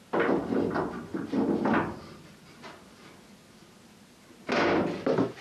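A plywood glovebox being handled in a truck's sheet-metal dashboard opening: wood scraping and rubbing against the metal for a couple of seconds, then a sharp wooden knock near the end followed by two lighter clicks.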